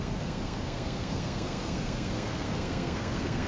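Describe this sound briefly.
Steady rushing noise of a car driving slowly.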